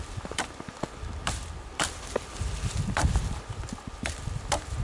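Hatchet chopping side twigs off the top of a sapling: about eight sharp strikes at uneven intervals.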